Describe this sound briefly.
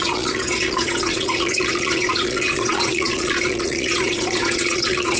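Steady trickling and bubbling of water in a goldfish tub, with a faint steady hum beneath it.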